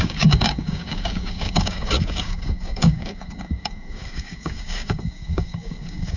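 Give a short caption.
Irregular clicks, scrapes and light knocks of a screwdriver and fingers working at the plastic electrical connector on a diesel's high-pressure fuel pump flow regulator.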